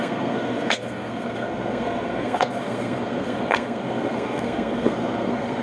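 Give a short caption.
Metal hand tools clicking and clacking against a magnetic tool mat as they are set on it and pulled off.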